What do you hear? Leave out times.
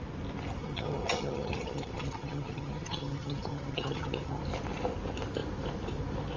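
Close-up eating: biting into and chewing a skewered Thai beef sausage.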